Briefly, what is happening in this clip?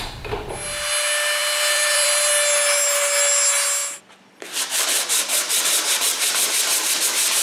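Side cutters snipping the plastic tabs off a KTM throttle tube.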